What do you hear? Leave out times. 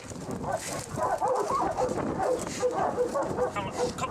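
A dog whining and yipping in quick repeated cries, with crunching clicks of footsteps on gravel.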